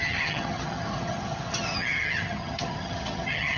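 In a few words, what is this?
gull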